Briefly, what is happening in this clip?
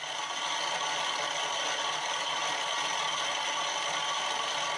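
Continuous dense rattling, scraping noise with faint held tones running through it.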